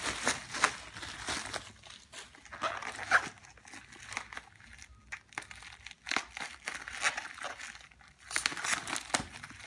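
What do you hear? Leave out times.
Plastic bubble wrap around a parcel crinkling and rustling as it is handled and unwrapped by hand: an uneven stream of sharp crackles with a couple of short pauses.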